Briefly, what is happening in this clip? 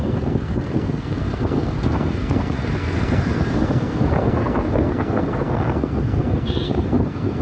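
Riding a motorcycle in city traffic: wind buffeting a helmet-mounted phone's microphone over a steady rumble of engine and road noise.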